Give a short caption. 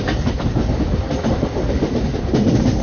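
Mumbai suburban local train running, its wheels clattering over the rail joints over a steady low rumble, with scattered rattles and clicks.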